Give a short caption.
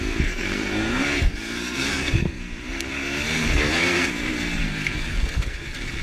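Kawasaki KX250F four-stroke single-cylinder motocross engine under hard riding, revving up and falling back again and again as the rider works the throttle through the gears.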